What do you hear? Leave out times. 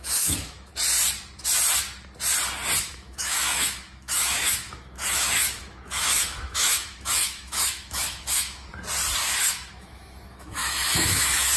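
Hand sanding block rubbed over dried joint compound on a taped drywall inside corner: a scratchy hiss in back-and-forth strokes.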